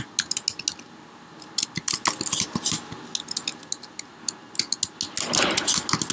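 Typing on a computer keyboard: quick keystroke clicks in three short runs with pauses between them.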